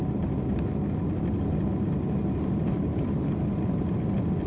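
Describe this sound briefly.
Boeing 747-8's GEnx-2B turbofan engines heard from inside the cabin over the wing while the aircraft taxis.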